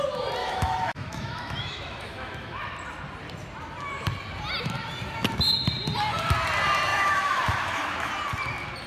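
Basketball game in a gym: sneakers squeaking on the hardwood court, the ball bouncing, and spectators shouting, with the crowd noise swelling in the second half.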